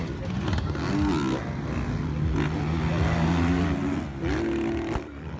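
Several MX1-class motocross bikes racing past, their engines revving up and falling back as the riders work the throttle, several engines heard at once.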